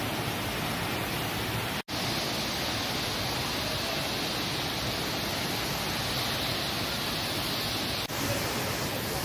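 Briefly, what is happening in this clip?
Loud, steady rush of water from an indoor sheet-wave surf simulator as it pours up the slope under a bodyboarder.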